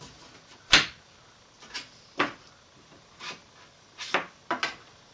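Festool aluminium guide rail and a small wooden spacer block being shifted and knocked against the perforated table top and a bench dog: one sharp knock about a second in, then several softer knocks and scrapes.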